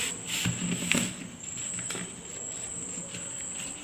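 A sheet of paper rustling and scraping on a tabletop as hands fold and press a crease, in a few short scratchy bursts, over a steady high-pitched whine.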